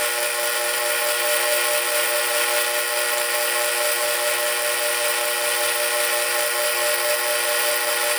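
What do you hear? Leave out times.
South Bend Model A lathe running while a boring tool cuts a counterbore into a large nut: a steady, unbroken whine of several high ringing tones over a hiss. It starts suddenly.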